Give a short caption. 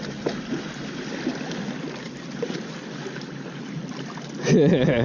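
Small waves lapping against a rocky shoreline, with wind on the microphone.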